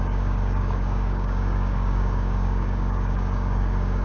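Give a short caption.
Steady low hum with a faint hiss and no events: the recording's background noise during a pause in speech.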